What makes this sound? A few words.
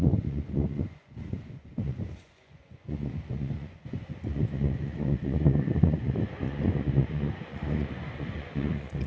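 wind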